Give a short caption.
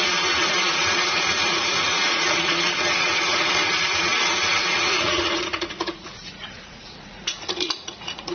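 Countertop blender motor whirring steadily as it blends fruit, milk and ice into a shake.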